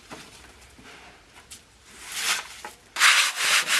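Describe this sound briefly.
Gritty scraping of a shovel and steel trowel through gravel and wet concrete.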